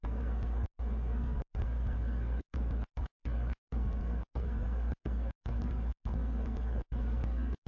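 Steady low hum with hiss, broken into short stretches by frequent cuts to dead silence, several in every second.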